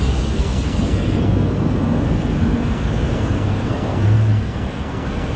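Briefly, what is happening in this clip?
Oxelo kick scooter rolling over stone paving, its wheels rumbling under steady wind noise on the GoPro microphone, with passing car traffic.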